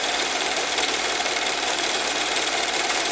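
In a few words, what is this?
serger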